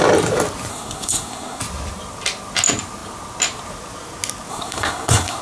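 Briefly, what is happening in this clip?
K'nex plastic rods and connectors being handled.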